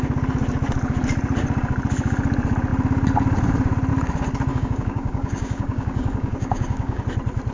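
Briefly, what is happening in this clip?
Small vehicle engine running with a fast, even pulse as the vehicle travels along a rough off-road track.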